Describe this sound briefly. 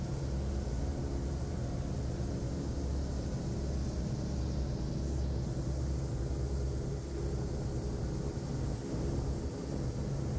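Four Wright R-3350 radial engines and propellers of a B-29 Superfortress droning steadily in flight, heard inside the aircraft: a deep, even hum of several steady tones with a rush of airflow hiss above it.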